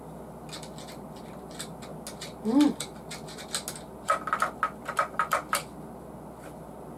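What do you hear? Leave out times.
Hard plastic model-kit parts clicking and tapping as they are handled and fitted.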